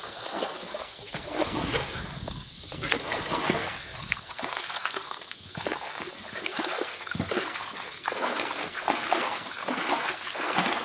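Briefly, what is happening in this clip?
Kayak paddle strokes, the blades dipping and splashing in the river in quick repeated swishes.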